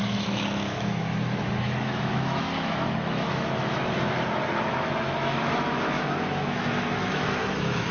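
Engines of several hobby stock race cars running as they lap a dirt oval, loud and steady, their pitch rising and falling as the cars pass.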